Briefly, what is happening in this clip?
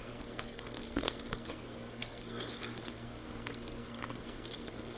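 Close-up eating sounds: a person chewing rotisserie chicken and pulling the meat apart with the fingers, with many small wet mouth clicks and smacks over a faint steady hum.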